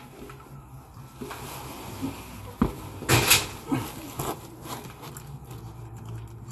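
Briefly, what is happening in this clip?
Scattered clicks, taps and rustles of gloved hands handling parts and wiring inside a heat pump water heater's compartment.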